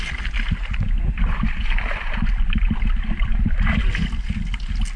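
Seawater splashing and sloshing in uneven bursts as a fishing net heavy with fish is pulled by hand out of the water and over the side of a wooden outrigger boat.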